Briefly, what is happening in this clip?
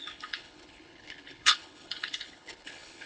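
Small plastic clicks and taps as the hand and red lightsaber of a Bandai Darth Vader action figure are pushed back onto its arm.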